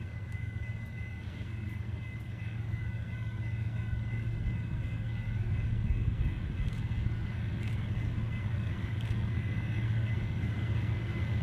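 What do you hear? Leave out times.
Approaching diesel locomotive, a BNSF GE ES44DC, with its engine's low rumble growing steadily louder as the train closes in.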